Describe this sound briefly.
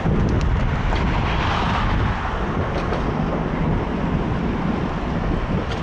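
Wind buffeting the microphone of a camera on a moving bicycle, over steady road and tyre rumble.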